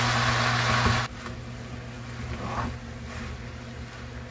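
Food sizzling in a frying pan, a steady hiss that cuts off abruptly about a second in, leaving a much quieter room with a few faint soft knocks.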